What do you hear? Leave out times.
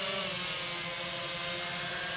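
Small quadcopter drone hovering close by, its propellers giving a steady, high-pitched whine.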